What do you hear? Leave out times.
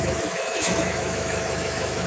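Maxlift FD30 forklift's Mitsubishi S4S four-cylinder diesel engine running steadily, with a steady tone over it throughout.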